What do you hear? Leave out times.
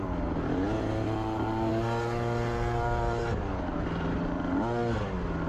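Dirt bike engine being ridden hard on a trail, revving up and backing off over and over.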